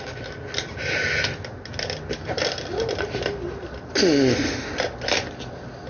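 Bicycle tire being worked on its rim by hand with a tire lever: rubber rubbing and scraping against the rim, with small clicks and taps. About three and a half seconds in, a short groan that falls in pitch.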